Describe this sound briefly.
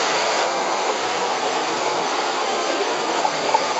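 Shallow rocky woodland stream running over stones: a faint, steady rush of flowing water.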